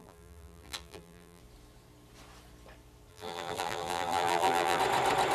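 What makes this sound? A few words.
sewing machine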